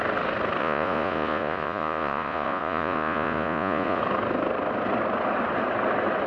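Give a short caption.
Airbus Helicopters EC145T2 (BK117D-2), with twin turboshaft engines, five-blade main rotor and shrouded Fenestron tail rotor, in a low hover and setting down on a helipad.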